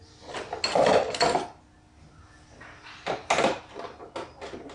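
Small metal hand tools clattering as they are rummaged and picked up, then a run of light clicks and taps as a screwdriver works on the plastic casing of an embroidery machine.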